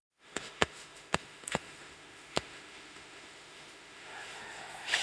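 A brief loud rustle cut off by half a second of dead silence, then a few scattered sharp clicks, and in the last second and a half a faint rooster crowing.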